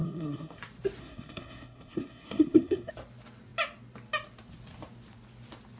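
Small dachshund playing with a toy: low, short grunting sounds, then two short high-pitched squeaks about half a second apart just past the middle.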